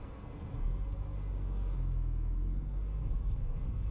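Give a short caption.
Inside the cabin of a 2012 Mazda 5 with its 2.0-litre petrol engine.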